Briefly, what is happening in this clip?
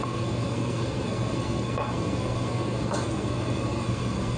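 A nakiri knife slicing a red bell pepper on a wooden cutting board, with a few scattered sharp taps of the blade on the board. A steady hum and hiss underneath is louder than the cutting.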